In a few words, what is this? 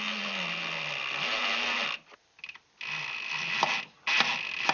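power drill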